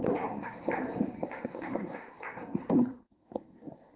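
Handheld microphone being handled as it changes hands: two sharp clicks right at the start, then rustling and shuffling over room noise, with a couple of faint clicks near the end.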